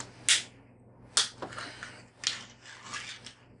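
A metal fork clicking and scraping inside an open sardine tin as a sardine is worked loose: a handful of sharp, irregular clicks.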